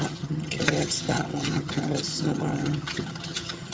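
Paper pages of a small guidebook being turned, giving light clicks and rustles, with a quiet indistinct voice murmuring over them.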